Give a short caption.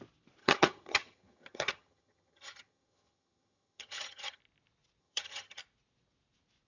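Plastic twist-on wire connectors (wire nuts) clicking and rattling against each other and a plastic compartment organizer box as they are picked out by hand, in a string of short clattering bursts.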